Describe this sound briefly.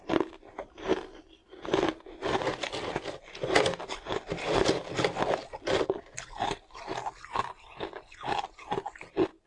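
Close-up crunching of a piece of ice bitten and chewed between the teeth: many sharp, rapid crunches in runs, broken by a few short pauses.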